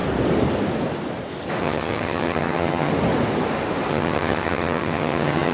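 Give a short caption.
Small sea waves washing onto a sandy beach, a steady surf hiss.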